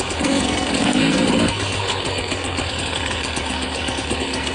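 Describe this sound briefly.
KTM 300 XC two-stroke dirt bike engine picked up from its own handlebars while riding, its pitch rising and falling over and over as the throttle is opened and closed.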